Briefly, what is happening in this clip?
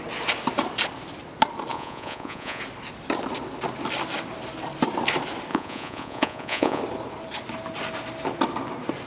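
Tennis play on a clay court: irregular sharp knocks of the ball on rackets and the court, with footsteps on the clay and voices at times.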